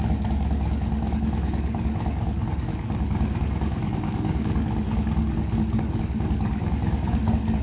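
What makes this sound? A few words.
motorcycle engine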